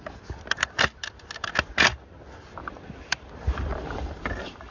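Dry straw stubble crackling and scraping close to the microphone: a quick run of sharp clicks and rustles in the first two seconds, a single click later, then a low rumble near the end.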